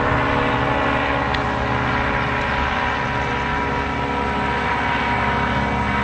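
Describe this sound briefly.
Steady drone of an EOS 150 two-stroke paramotor engine flying overhead, heard from the ground.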